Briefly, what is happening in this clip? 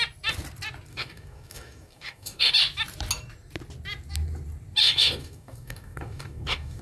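Zebra finches calling: a busy run of short, nasal, bleat-like calls and chirps.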